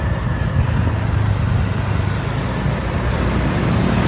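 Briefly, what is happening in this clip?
Steady road noise of riding a motorbike in town traffic: engine hum and rushing air.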